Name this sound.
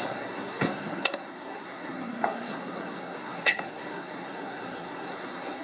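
batting cage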